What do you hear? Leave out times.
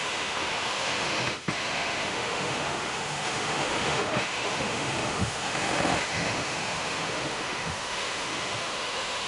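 Carpet-cleaning extraction wand working the carpet: a steady, loud rushing hiss of suction and water spray.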